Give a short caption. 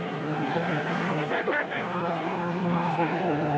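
Several banger racing cars' engines running hard together, their pitch rising and falling as they rev and lift off, with tyres skidding on the track.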